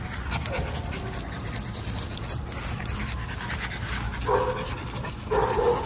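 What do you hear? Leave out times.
A French bulldog panting steadily, tired from the heat.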